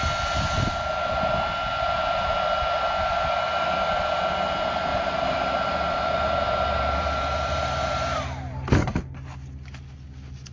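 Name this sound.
heat gun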